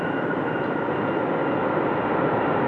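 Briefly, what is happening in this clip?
Boeing 747-400 Dreamlifter's four turbofan engines running loud during the landing rollout.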